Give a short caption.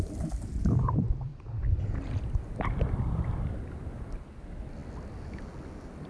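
Seawater sloshing and splashing against a waterproof action camera at the waterline, with a muffled low rumble.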